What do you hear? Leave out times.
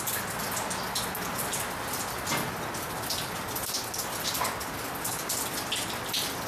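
Steady rain: a constant hiss with frequent sharp taps of single drops hitting a surface.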